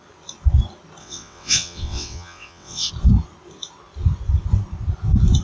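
Computer mouse clicking several times, soft and scattered, with low dull thuds between the clicks. The thuds are heaviest over the last couple of seconds.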